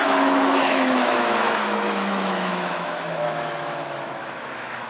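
Several sports cars driving past on a racetrack under power, their engine notes sliding down in pitch as they go by and slowly fading as they move away.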